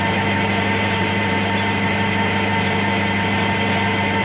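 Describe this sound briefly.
Metal lathe running steadily, its motor and gearing giving a constant hum with a few fixed tones as the chuck spins.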